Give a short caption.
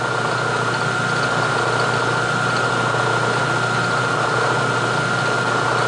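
Milling machine spindle running with a 5/8-inch end mill turning at about 640 RPM: a steady motor hum with a steady high whine.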